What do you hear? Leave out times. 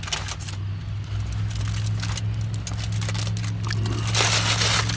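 Aluminium foil and a banana leaf being folded and crinkled by hand.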